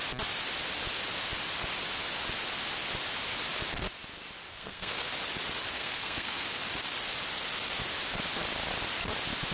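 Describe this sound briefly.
Loud, steady static hiss with no other sound.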